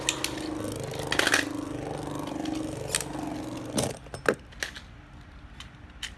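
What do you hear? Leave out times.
A Beyblade spinning top whirring on a plastic stadium floor: a steady drone that wavers in pitch, broken by a few sharp clicks of the top knocking against the stadium.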